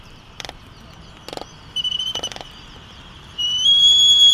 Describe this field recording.
Laysan albatross dancing ... Sand Island ... Midway Atoll ... bird calls ... laysan albatross ... canary ... open lavaliers on mini tripod ... background noise ... windblast ... and voices ...